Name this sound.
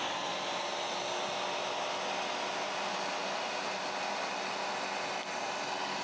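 vacuum cleaner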